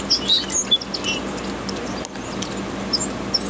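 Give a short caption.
A songbird singing, out of sight.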